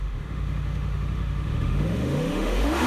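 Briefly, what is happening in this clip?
2017 Yamaha FZ-10's crossplane inline-four through a Yoshimura Alpha 3/4 exhaust, idling steadily.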